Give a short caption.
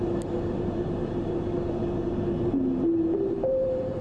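Glacier Express train running along the track: a steady rolling noise with a steady humming tone.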